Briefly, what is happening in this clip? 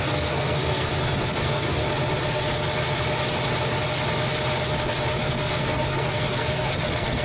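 Norfolk Southern diesel locomotive 2774 running with a double-stack container train: a steady rumble of engine and rolling wheels, heard from a car driving alongside.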